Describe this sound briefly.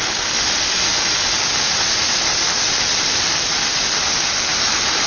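Panasonic robotic MIG welding arc burning with a loud, steady hiss.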